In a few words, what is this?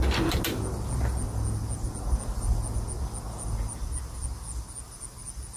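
vehicle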